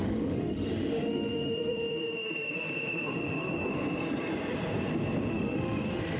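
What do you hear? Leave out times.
CSX double-stack intermodal freight cars rolling past: a steady loud rumble and rattle of steel wheels on rail.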